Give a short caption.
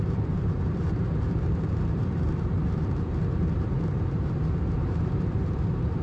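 Steady cabin noise inside an Airbus A319, heard from a window seat over the wing: the even rush of airflow and the jet engines during descent.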